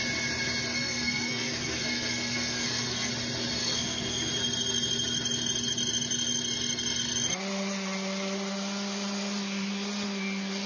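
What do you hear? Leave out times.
Bandsaw running steadily as its blade cuts along a 2x8 board.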